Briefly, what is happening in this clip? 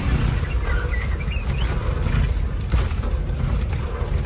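Land Rover Discovery 2 engine pulling under acceleration, heard from inside the cabin over a steady low rumble of the drive on a gravel track.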